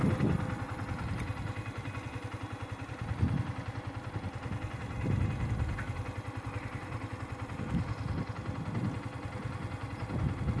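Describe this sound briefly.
A small vehicle's engine running steadily while riding along a road, with wind gusting on the microphone.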